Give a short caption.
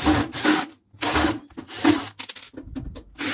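Cordless drill-driver running in repeated short bursts as it backs screws out of a Panasonic mini hi-fi system's cabinet, mixed with clicks, scrapes and rattles of screws and casing being handled.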